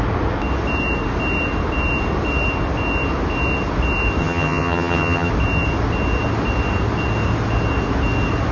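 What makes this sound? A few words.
warning beeper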